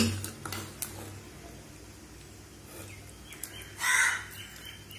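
Steel ladle knocks sharply once against the rim of a pressure cooker pot as chicken pieces are lifted from the gravy, followed by a few light clinks. About four seconds in, a crow caws once, briefly.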